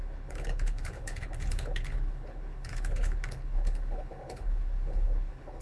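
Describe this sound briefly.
Typing on a computer keyboard.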